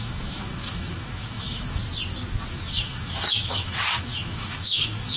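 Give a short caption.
Glossy magazine pages being leafed through by hand.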